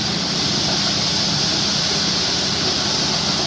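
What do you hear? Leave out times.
High-speed maize sheller with a 16 hp engine running steadily while shelling maize: a loud, even mechanical noise with a strong hiss high up over a low hum.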